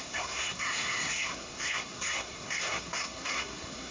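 Electric nail drill (e-file) bit filing the tip of an artificial nail in short strokes, its whine wavering in pitch as it bears on the nail.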